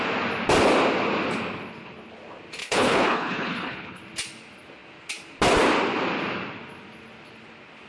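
Four 9 mm shots from a Beretta 92FS pistol, fired at uneven gaps of about one to three seconds, each followed by a long echo through an indoor range. Fainter sharp reports fall between the shots.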